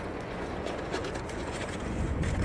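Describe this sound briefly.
Wind buffeting the microphone in a snowstorm.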